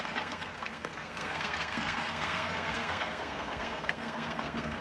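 Dry kibble poured from a plastic bag into a hard plastic storage bin: a steady, dense rattle of pieces, loudest in the middle.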